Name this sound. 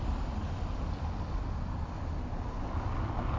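wind noise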